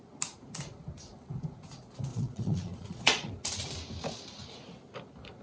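A cat's paws running across a ceramic tile floor: soft, irregular patter with a few sharp clicks, the loudest just over three seconds in.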